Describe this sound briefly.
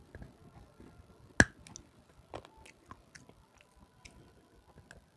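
Close-up chewing of crunchy red slate, with sharp crunches between softer chewing.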